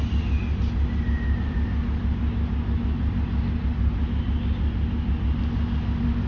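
Diesel engine of a DEMU (diesel multiple unit) train idling, with a steady low, rapid throb.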